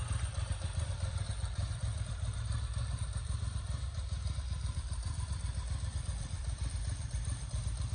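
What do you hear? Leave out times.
1995 Ducati 900 Supersport SP's 904cc Desmodue V-twin running just after a cold start.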